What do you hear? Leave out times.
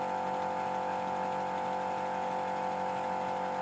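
5-inch gauge Polly Trojan model locomotive running fast on compressed air with its wheels spinning free off the track: a steady mechanical running hum of cylinders, rods and wheels.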